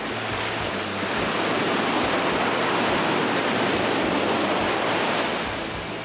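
Ocean surf: a wave breaks and washes up the beach, swelling through the middle and easing off near the end.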